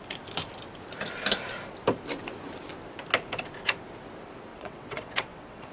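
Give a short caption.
Irregular light clicks and small metallic clinks from handling the parts and tools of a Brother punch-card knitting machine.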